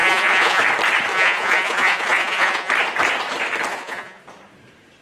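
Audience applauding, starting suddenly and dying away about four seconds in.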